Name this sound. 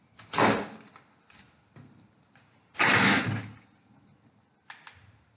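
fir branches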